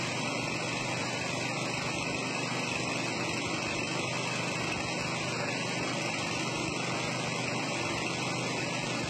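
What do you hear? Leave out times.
Mini rice milling machine running steadily, powered by a small engine mounted beneath it, while milling paddy into white rice. The engine and mill make one loud, even drone that holds constant without any change in speed.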